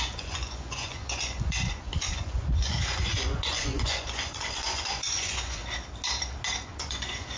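Metal spoon scraping and clinking against a glass bowl as sugar is spooned out, with many short, sharp taps and scrapes.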